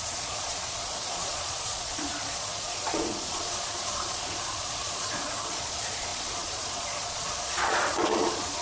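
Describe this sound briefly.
Shower running: water spraying from the shower head and splashing in a steady hiss.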